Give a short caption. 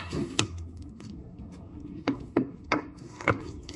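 Irregular crackling and sharp clicks as a thin white plastic strip is handled and pulled by hand, over a faint steady hum.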